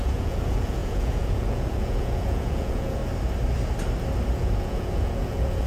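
Room tone: a steady low rumble with a faint, steady hum.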